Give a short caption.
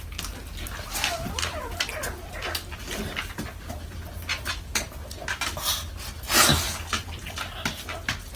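Dogs moving about on a hardwood floor, with many scattered light clicks and snuffles.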